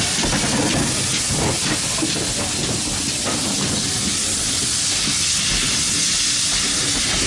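GWR 57xx-class pannier tank steam locomotive 7714 passing close by, with steam hissing, followed by its coaches rolling past on the rails.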